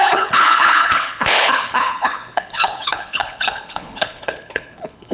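A drawn-out vocal sound, a loud breathy burst, then an irregular run of sharp claps and slaps with short snatches of voice, thinning out toward the end.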